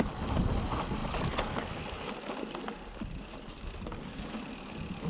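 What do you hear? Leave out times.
Bicycle going downhill over rough ground: wind buffeting the microphone over a steady rush of tyre noise, with many short clicks and rattles as the bike goes over bumps.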